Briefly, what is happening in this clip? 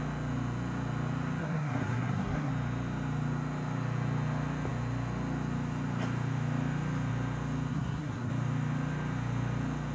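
Steady low machine hum of the SST 2200 Turbo vacuum oven running under vacuum (about 74 millitorr) while it holds a soak at 275 °C.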